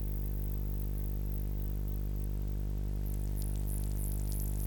Soundscapes > Indoors
016 Christmas glow ball 5
buzz, electric, electricity, hum, magnetic, piezo